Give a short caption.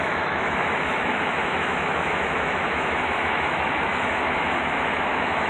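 Steady, even rushing din of idling fire-apparatus engines.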